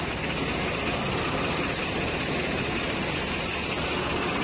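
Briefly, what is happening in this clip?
Crop Star combine harvester running steadily, its engine and machinery making a continuous drone.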